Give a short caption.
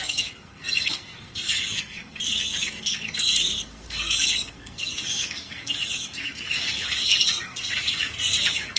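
A group of budgerigars chattering: a dense, unbroken stream of short chirps and calls with no pause.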